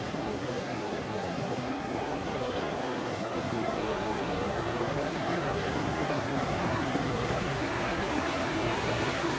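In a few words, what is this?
ocean surf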